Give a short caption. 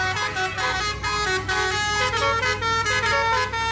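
Bus telolet basuri multi-tone air horn, sounded through twelve roof-mounted trumpets, playing a long run of quickly changing notes in a tune.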